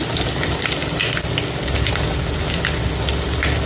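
Breaded beetroot cutlets shallow-frying in hot oil, a steady sizzle with scattered crackles and pops.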